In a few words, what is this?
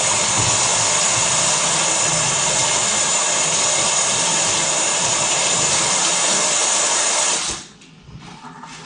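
faucet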